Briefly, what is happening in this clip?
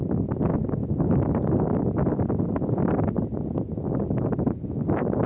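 Wind buffeting the microphone outdoors: a low, gusty rumble that rises and falls, with brief dips, scattered with short crackles.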